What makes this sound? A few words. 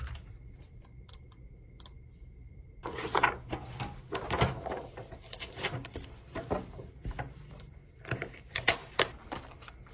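clicking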